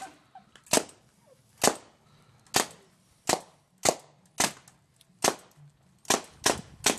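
Tippmann Alpha Black paintball marker firing single shots, about a dozen sharp pops roughly a second apart, coming faster near the end.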